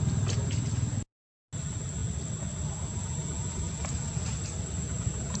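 Steady low engine-like rumble under a constant high-pitched whine, with a few faint ticks; the sound cuts out completely for about half a second around a second in.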